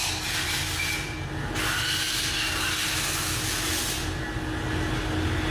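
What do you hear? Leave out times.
Two long bursts of loud hissing.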